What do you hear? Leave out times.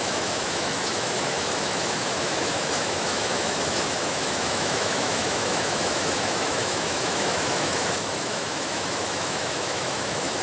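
Heavy rain falling steadily: a loud, dense, even hiss of water.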